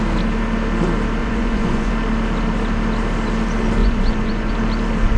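Dacia Solenza engine running steadily with an even hum, with a quick run of five short high chirps about four seconds in.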